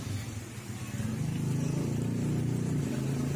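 A motor vehicle's engine running steadily, a low rumble with a rapid even pulse.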